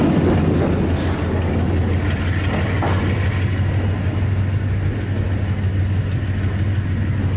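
A freight train rolling away after passing, its wheels clicking over the rails, the sound slowly fading, with a steady low drone underneath.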